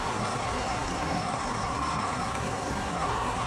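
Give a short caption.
2016 Yamaha R1's crossplane inline-four engine running under way through its custom one-off exhaust. The note rises and falls with the throttle.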